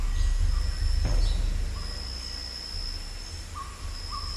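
Outdoor wildlife ambience: a few short whistled calls, over a steady high-pitched insect-like whine and a low rumble. There is a single click about a second in.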